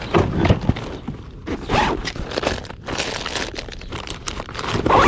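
Plastic soft-bait packets crinkling and rustling as a hand rummages through a tackle bag, in irregular bursts. Two sharp knocks come near the start.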